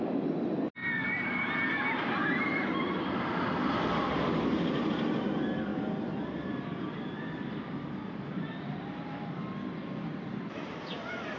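Outdoor amusement-park ambience: a steady rush of background noise with scattered distant voices. There is a sudden brief break about half a second in, and the sound eases slightly in the second half.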